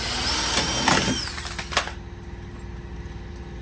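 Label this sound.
drill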